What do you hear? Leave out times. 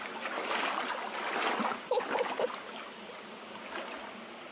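A stream running steadily, with scattered knocks and rustles on top.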